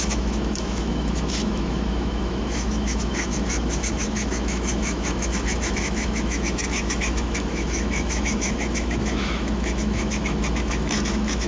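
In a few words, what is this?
marker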